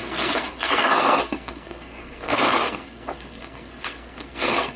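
A person slurping mouthfuls of instant jjajang noodles in black bean sauce: a long slurp in the first second and a half, a short loud slurp near the middle and a softer one near the end.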